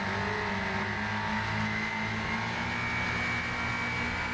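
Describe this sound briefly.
Motorboat engine running at speed on a sea trial, with wind and water rushing past.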